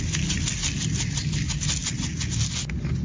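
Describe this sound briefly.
Seasoning being ground or shaken out over raw potato slices in a pan.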